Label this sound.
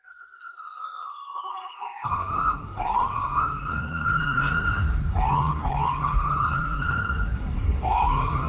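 siren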